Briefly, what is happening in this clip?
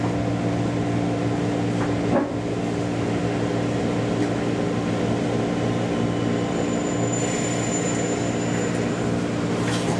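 JR Keiyo Line commuter train heard from inside the carriage: wheel and rail running noise.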